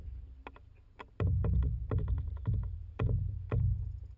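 Wooden-framed umiak and its bicycle boat trailer jolting over pavement: a run of sharp knocks and rattles starting about one and a half seconds in, each followed by a short low rumble.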